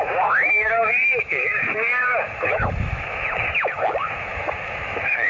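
Yaesu FT-817 receiving single sideband on the 20 m (14 MHz) band while being tuned across it. Whistles sweep up and down in pitch, and off-tune voices come through garbled, all in thin, narrow radio audio.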